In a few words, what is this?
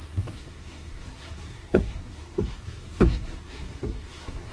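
cushions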